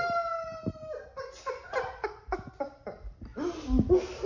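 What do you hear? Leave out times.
Wordless vocal sounds from a person.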